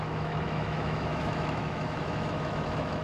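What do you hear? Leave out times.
Ford F650 rollback truck engine running at a steady idle, a constant low hum.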